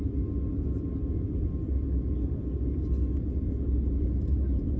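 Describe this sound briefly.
Cabin noise of an Airbus A321neo rolling at speed along the runway: a loud, steady, deep rumble of engines and wheels, with a faint steady whine above it.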